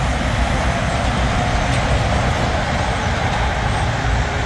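Steady rumble of road traffic and running vehicle engines, with no single event standing out.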